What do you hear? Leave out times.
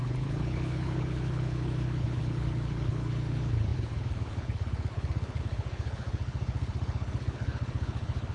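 A steady rush of surf.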